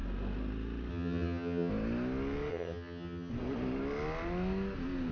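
2016 BMW S1000RR inline-four engine pulling away at low speed. Revs climb twice, each climb cut off by an upshift, then hold steady.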